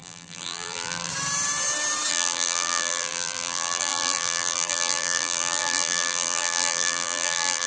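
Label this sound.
electric planer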